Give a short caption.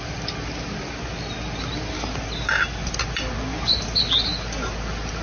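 Fork and spoon clinking and scraping against a metal plate of rice and stew in a series of sharp clicks.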